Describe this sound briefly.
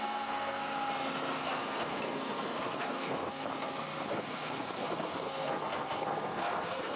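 Daewoo hydraulic excavator running under load, its diesel engine steady and its hydraulic pump whining in held tones that rise and drop away as the boom and bucket move.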